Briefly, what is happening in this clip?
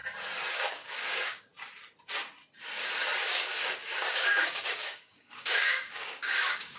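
Scraping and rasping of a straight screed bar and hand tools dragged over wet sand-and-cement mortar while levelling a floor, in irregular strokes with short pauses between them.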